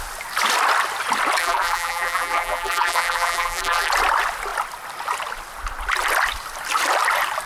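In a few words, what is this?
water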